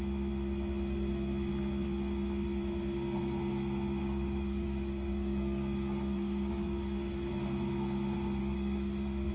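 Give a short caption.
Skyfire SVM-2 CNC vertical mill cutting an aluminum block under flood coolant: a steady spindle hum.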